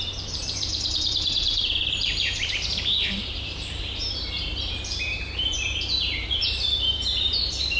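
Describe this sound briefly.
Ambient soundtrack.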